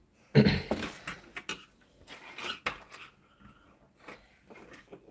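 Handling noise: scattered clicks, knocks and rustles of wires, a small circuit board and a screwdriver being moved about on a wooden table, the loudest knock a little over half a second in. There is no fan hum.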